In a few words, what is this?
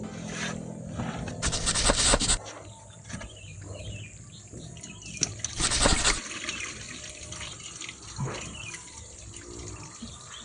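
water pouring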